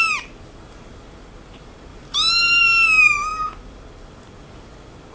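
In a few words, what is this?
kitten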